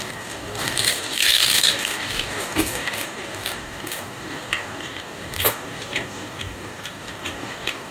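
A person eating: a short loud rustle of packaging about one and a half seconds in, then quiet chewing with small mouth clicks and one sharper click in the middle.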